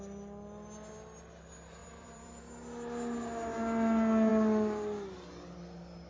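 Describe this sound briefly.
Large electric RC aerobatic plane (Extreme Flight 104" Laser on a StinGR electric power system) flying: the motor and 28x13 Falcon propeller make a steady humming whine.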